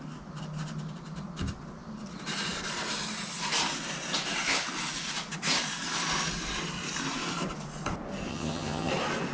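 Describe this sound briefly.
Hands working on a bare aluminum spar.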